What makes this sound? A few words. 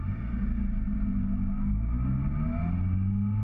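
motorcycle engine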